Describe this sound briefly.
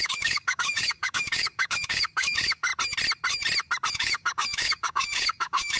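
Grey francolin (dakhni teetar) calling.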